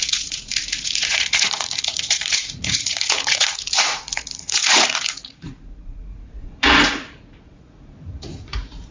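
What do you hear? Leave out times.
Clear cellophane lollipop wrappers crinkling and rustling as they are handled and pulled open, in irregular spells with short pauses.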